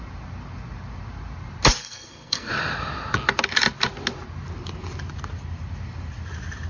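.25 calibre Rapid Air Weapons PCP air rifle firing one sharp shot about one and a half seconds in. A softer noise follows within a second, then a quick run of sharp clicks.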